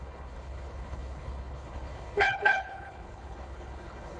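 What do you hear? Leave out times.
A passenger train passing close at speed, cut off abruptly.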